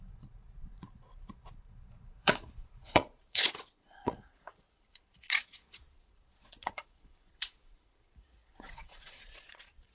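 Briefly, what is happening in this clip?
Hatchet chopping and splitting firewood into kindling: a string of sharp, irregularly spaced chops and cracks of wood splitting.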